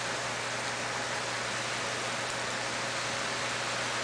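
Heavy thunderstorm rain pouring down, a steady even hiss with no breaks.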